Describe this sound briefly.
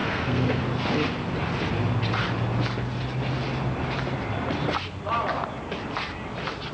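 Indistinct chatter from several young people moving through a building, with footsteps and scattered knocks and thumps.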